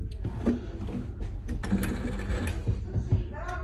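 Vaillant ecoTEC boiler's circulating pump starting up on a heating demand, a low steady hum that begins about two seconds in, with light clicks from the boiler.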